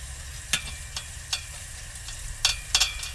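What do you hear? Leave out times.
Vegetable florets handled with light knocks and clatter.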